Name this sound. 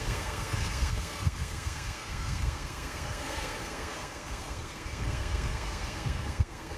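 noise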